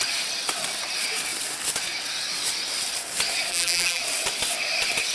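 A steady hiss, with scattered light clacks and rustles as plastic toy lightsabers clash and feet shift in dry fallen leaves.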